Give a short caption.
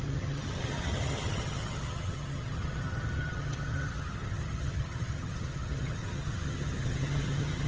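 Urban road traffic heard from a bicycle: cars and motorcycles running nearby over a steady, heavy low rumble.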